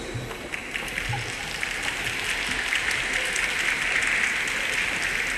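Audience applauding: the clapping swells over the first second or two, then holds steady.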